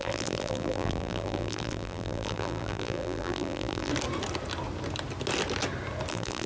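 Hands working at the clear plastic wrapping of small cardboard cable boxes with a pocket knife: scattered light clicks, taps and crinkles, with a few sharper clicks about five and six seconds in.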